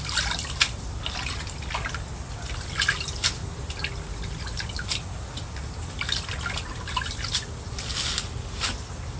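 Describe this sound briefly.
Water dripping and splashing as leafy greens are rinsed by hand in a plastic tub of water and lifted out dripping in a colander. A steady low rumble runs underneath.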